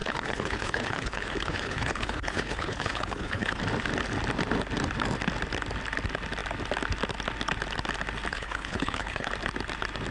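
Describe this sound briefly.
Steady rain pattering.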